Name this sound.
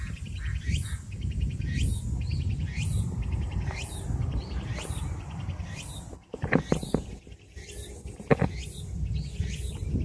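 bird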